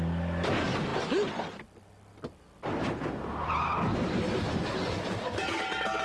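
Car engine revving up, then a loud burst of noise under a second in and a short hush. About three seconds in comes a loud crash and clatter as the car runs into garage shelving.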